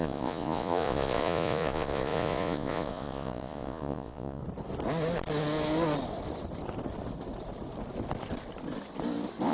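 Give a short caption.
Suzuki RM250 two-stroke motocross engine ridden hard, its pitch climbing and dropping again and again as the throttle is worked and gears are changed.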